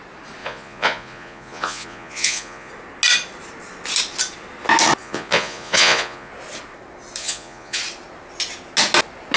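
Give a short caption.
Steel telescoping drawer slides being pulled apart and handled.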